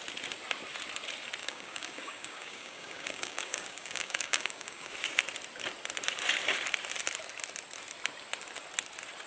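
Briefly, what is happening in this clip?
Small campfire of dry twigs crackling with many irregular sharp pops, mixed with the rustle and scrape of dry sticks being handled and pushed into the flames.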